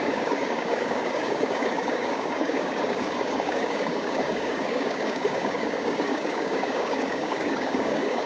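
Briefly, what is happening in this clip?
Small rocky mountain creek rushing and splashing steadily over and between boulders.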